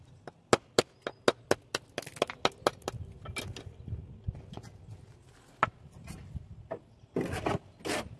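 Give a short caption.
Masonry work on stone: a run of sharp, irregular knocks and taps.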